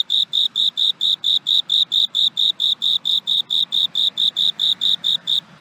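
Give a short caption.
Cricket chirping.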